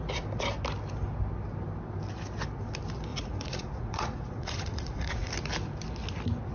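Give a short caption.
Clear plastic photocard sleeves crinkling and rustling as cards are handled.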